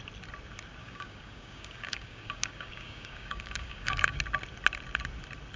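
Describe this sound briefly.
Rain: irregular sharp ticks of raindrops striking the GoPro's housing over a low wind rumble.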